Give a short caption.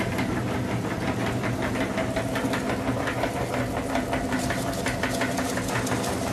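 Meat grinder running with a steady motor hum, a dense crackle running through it as crunchy yellow snack food is ground into crumbs.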